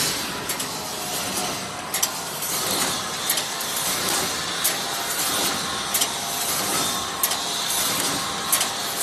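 Automatic wire mesh resistance welding machine running, a steady mechanical noise with a sharp clack about every second and a quarter as it goes through its welding cycle.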